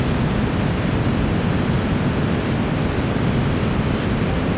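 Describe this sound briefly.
Waterfall rushing through a narrow rocky chute: a loud, steady noise of falling water.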